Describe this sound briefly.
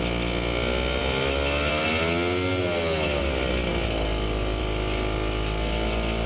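Falcon XP ultralight's engine and propeller running steadily at low power.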